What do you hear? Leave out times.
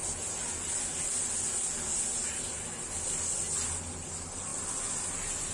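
Water spraying steadily from a handheld shower head onto a dog's legs and the tiled floor.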